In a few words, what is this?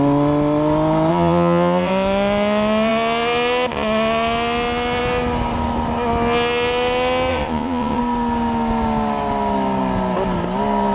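motorcycle engine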